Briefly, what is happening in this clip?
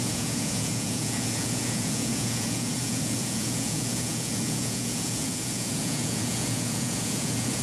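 Anderson Exxact Plus CNC router's spindle running with a steady whine of several tones over a loud, steady rushing machine noise.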